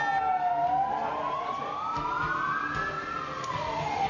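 Sirens of police vehicles wailing. Two or more sirens sound at once, their pitches sliding slowly up and down and crossing each other.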